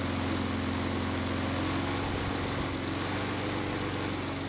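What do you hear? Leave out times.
Walk-behind petrol lawn mower engine running steadily while being pushed through grass, its pitch wavering slightly as it cuts.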